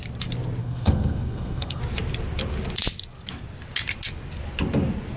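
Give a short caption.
Pliers and spring hose clamps clicking and rattling as the clamps are fitted back onto the hoses of a washing machine drain pump: a scatter of sharp, irregular metal clicks.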